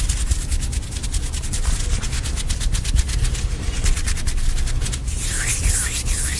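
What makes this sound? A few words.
hands rubbing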